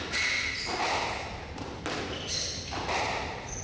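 Squash rally: the ball struck by rackets and hitting the court walls, about one sharp, echoing hit a second.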